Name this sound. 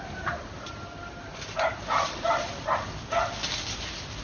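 dog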